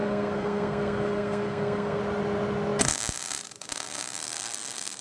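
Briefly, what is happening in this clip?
MIG welder laying a bead on steel tubing: the steady crackle and sizzle of the wire-feed arc.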